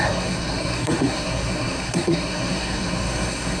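Two light clicks about a second apart, from the front-panel buttons of an AmHydro IntelliDose dosing controller being pressed to step through its menus.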